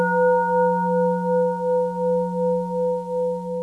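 A Buddhist bowl bell (qing) ringing out after a single strike, several steady tones dying slowly away with a wavering pulse about twice a second, and fading near the end.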